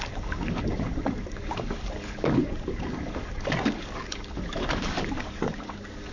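Open water against a small fishing boat's hull, with wind on the microphone, a faint low steady hum and scattered short knocks and clicks.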